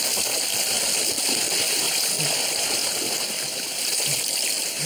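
Pool water splashing and churning steadily as swimmers race to the wall.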